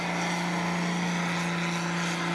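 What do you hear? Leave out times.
Farm tractor's diesel engine running hard under full load as it drags a weighted tractor-pulling sled. The engine note holds steady.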